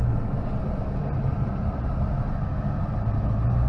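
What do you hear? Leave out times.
Mitsubishi Pajero Mini's 660 cc four-cylinder engine and aftermarket performance muffler, heard from inside the cabin, droning steadily while the little SUV drives in four-wheel-drive low range.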